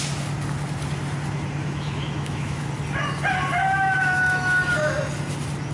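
A rooster crowing once: a single call of about two seconds that ends in a long held note, dropping slightly in pitch at the end.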